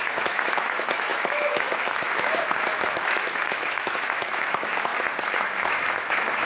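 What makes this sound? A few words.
applause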